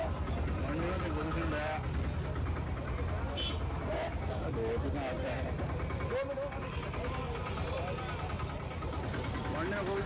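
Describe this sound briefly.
People's voices talking over a steady low rumble of vehicle engines.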